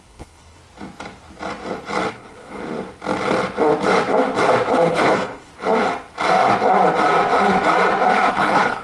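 Hand saw cutting through a wooden board in quick back-and-forth strokes, starting about a second in, with a short break a little past the middle.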